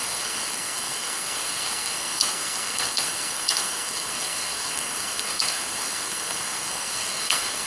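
A few isolated computer keyboard keystroke clicks, about six short taps spread unevenly over near silence.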